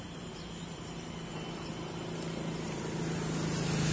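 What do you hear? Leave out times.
Road traffic.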